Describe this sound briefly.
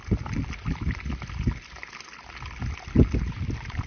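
Hot spring water trickling through a narrow rock channel, with irregular low sloshes and knocks as a plastic bag of quail eggs is jostled in the water and poked with a stick.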